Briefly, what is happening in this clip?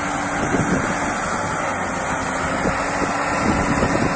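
Claas Challenger rubber-tracked tractor's diesel engine running steadily under load as it pulls a cultivator through the soil, growing louder as it approaches.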